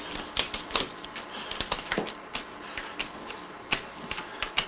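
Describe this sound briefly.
Fingertips dabbing paint onto a canvas.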